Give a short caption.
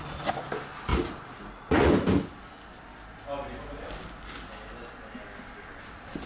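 Cardboard case and shrink-wrapped card boxes being handled on a table: sliding, scraping and rustling, with several knocks.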